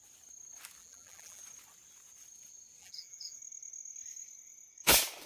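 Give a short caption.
A steady high drone of night insects.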